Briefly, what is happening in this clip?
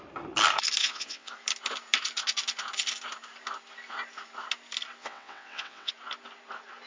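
Ratchet handle with a size 6 Allen bit backing out the bolts of a motorcycle's pillion seat: a few scraping strokes.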